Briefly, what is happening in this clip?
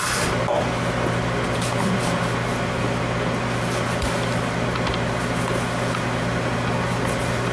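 Offset serrated knife chopping an onion on a cutting board.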